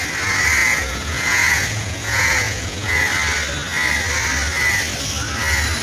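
Crows cawing in a long, steady series, a little more than one caw a second, over a low steady hum.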